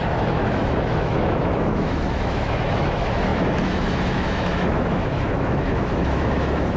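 Yamaha MT-15's single-cylinder engine running steadily while under way, mixed with wind noise on the microphone.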